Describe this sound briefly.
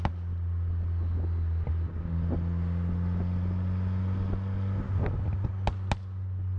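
Stage 3 Ford Fiesta ST's turbocharged four-cylinder running through a catless downpipe and a 3-inch MBRP catback with a Flowmaster muffler, on the move.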